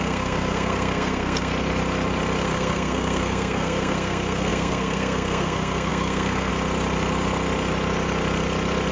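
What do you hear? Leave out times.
An engine running steadily at idle, a constant hum with no change in pitch.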